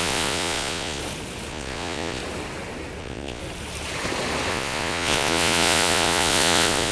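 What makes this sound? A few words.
ocean waves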